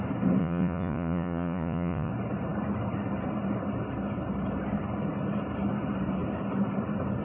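Steady noise of city road traffic and car engines, with a faint low engine hum and no sudden events.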